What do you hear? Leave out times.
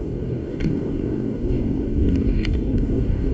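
Steady low wind rumble on the microphone over choppy water, with a few faint, short clicks scattered through it.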